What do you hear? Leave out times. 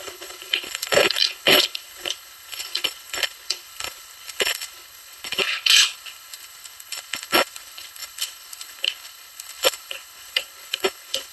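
Small metal parts of an all-metal engine model kit clicking and clinking as aluminium pulleys are fitted and a rubber drive belt is looped over them. Scattered light taps.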